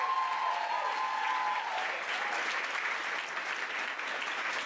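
Theatre audience applauding, with a few voices cheering over the clapping in the first couple of seconds.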